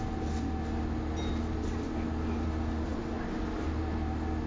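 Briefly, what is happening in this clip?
Leyland Olympian double-decker bus's diesel engine and drivetrain running at a steady cruise, heard from inside the cabin, with a steady whine over a low rumble.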